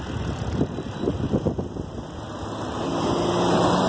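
Wind rumbling on a phone's microphone while cycling. From about three seconds in, a motor vehicle's engine hum grows steadily louder as it approaches.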